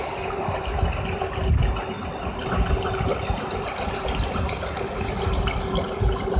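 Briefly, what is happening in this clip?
Automated shrimp-feeding boat under way on a pond, its drive churning the water in a steady splashing wash over a faint steady motor hum.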